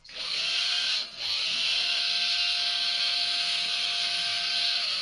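Electric drill with a twist bit whining up to speed, stopping briefly about a second in, then running at a steady pitch for about four seconds before winding down. It is set to reverse, so the bit spins against the wooden board without cutting.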